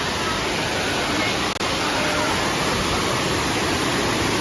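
Rushing water of the Kibune River, a fast mountain stream, heard as a steady full rush of water.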